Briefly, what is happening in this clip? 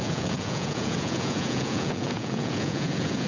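Steady drone of a small helicopter's engine and rotor, heard inside the cabin in flight.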